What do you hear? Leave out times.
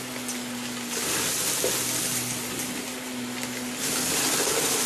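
Shark upright vacuum cleaner running on carpet, its motor giving a steady hum. A rushing, rattling hiss swells several times as the floor head is pushed into the scattered bits of debris, and eases as it pulls back onto bare carpet.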